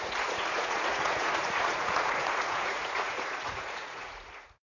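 Audience applauding, easing off about three and a half seconds in and then cut off abruptly.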